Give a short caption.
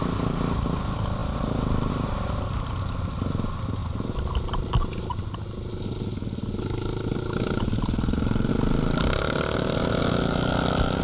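Small off-road dirt bike engines running as they ride along rough forest tracks, the engine note rising and falling with the throttle.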